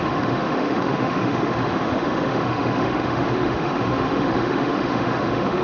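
A film projector running steadily, giving a constant mechanical whirr with a steady hum.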